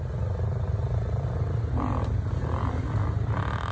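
Several dirt bike engines running, a loud, steady low drone with a few brief swells in the middle.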